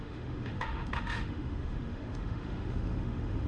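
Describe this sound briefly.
Butter and soy sauce sizzling in a non-stick frying pan over a steady low hum.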